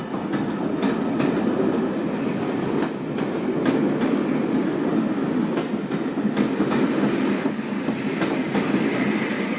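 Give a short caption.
Diesel locomotive hauling a passenger train drawing nearer and passing close by.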